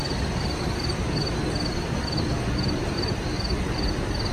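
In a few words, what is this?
train horn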